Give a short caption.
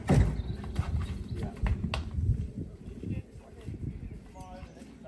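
A horse's hooves striking a trailer's ramp and floor as it walks into a horse trailer.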